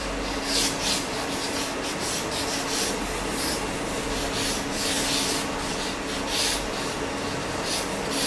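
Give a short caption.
A drawing tool scratching and rubbing across paper in quick, uneven strokes, over a faint steady hum.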